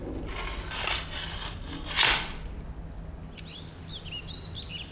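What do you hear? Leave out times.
Soft rustling.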